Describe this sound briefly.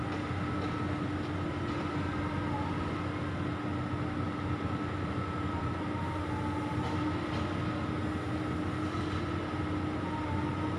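Diesel engines of heavy construction machinery, an excavator and a crawler piling rig, running steadily: a constant drone with a steady hum.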